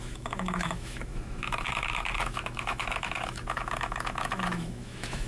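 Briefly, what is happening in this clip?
Fast typing on a Wuque Ikki 68 Aurora custom mechanical keyboard with an aluminium plate, lubed and filmed JWK Quartz switches and SA profile keycaps. The keystrokes come in quick runs of clicks separated by short pauses.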